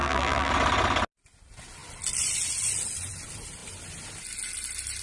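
A miniature DIY walking tractor running with a steady, rapid engine-like putter that cuts off about a second in. After that comes a much softer hissing rustle as dry lentils are poured into a small homemade grinder.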